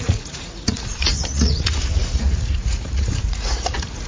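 Eating sounds: fingers mixing rice on steel plates and chewing, with scattered clicks and clinks over a steady low rumble.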